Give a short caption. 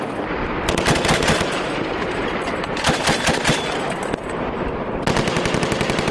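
Repeated bursts of automatic fire from belt-fed crew-served weapons, a bipod-mounted light machine gun and a vehicle-mounted Mk 19 40 mm automatic grenade launcher.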